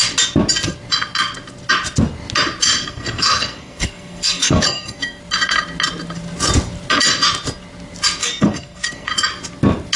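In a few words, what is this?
metal tools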